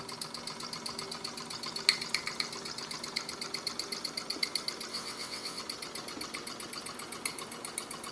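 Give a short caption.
Mamod live-steam model traction engine running, its small steam cylinder beating fast and evenly, with a few sharper clicks along the way.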